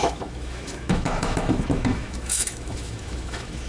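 Plastic soap loaf mould knocked against a glass cooktop: a couple of clicks, then about six sharp knocks in quick succession within a second, followed by a brief scrape.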